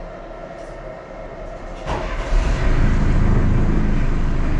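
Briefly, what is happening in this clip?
Inside a pier railway carriage: a faint steady hum.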